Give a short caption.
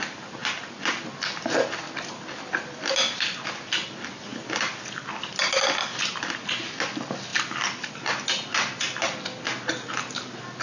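Close-miked eating of sesame seeds with passion fruit pulp: a metal spoon scraping and clinking in a glass bowl, and wet, crackly chewing of the seeds, with many sharp clicks throughout.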